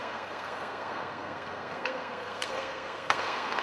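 Ice hockey rink sound during play: skate blades scraping across the ice under a steady hiss, with a few sharp clacks of sticks and puck, the loudest about three seconds in.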